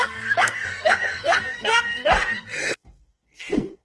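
A man laughing hard in a quick run of "ha-ha" pulses, about three a second, breaking off about three seconds in; one more short burst of laughter comes near the end.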